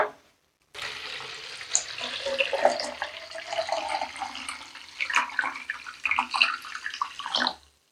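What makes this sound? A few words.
liquid pouring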